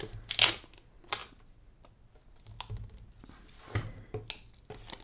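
Clear Scotch packing tape being pulled off its roll and pressed onto foam board, in a series of short, uneven ripping pulls and crinkles, the loudest about half a second in.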